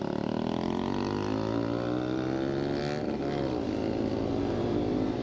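Motorstar GPR sport bike with an Akrapovic full exhaust accelerating hard, its engine note climbing, dropping once at an upshift a little past halfway, then climbing again. Wind rushes across the microphone throughout.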